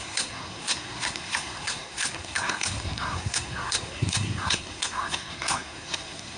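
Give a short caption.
Hand hedge shears clipping a ficus topiary.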